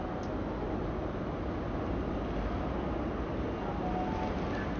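H0-scale model train, a red ÖBB electric locomotive hauling Railjet coaches, pulling out and running along the track with a steady rolling rumble. Two sharp clicks come near the start, about half a second apart.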